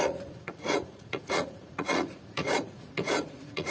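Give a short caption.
A small hammer tapping rapidly on metal rivets set through an oak axe handle, peening their heads over, in quick runs with short pauses.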